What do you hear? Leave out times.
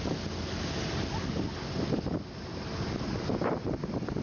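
Wind buffeting the microphone in irregular gusts over the rush of river water past a moving boat.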